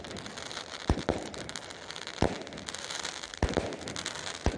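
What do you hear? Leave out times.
True North Fireworks 'Two-Four' cake firing.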